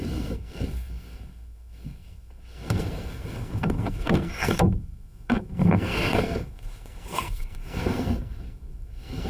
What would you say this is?
Sound effects > Vehicles
Pulling Seatbelt in Car
The pulling sound of a seatbelt. Recorded with a 1st Generation DJI Mic and Processed with ocenAudio
belt, car, passenger, pulling, safety, seat, seatbelt, vehicle